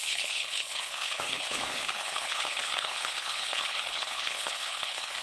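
Food frying in hot oil in a pan: a steady sizzle with many small crackles.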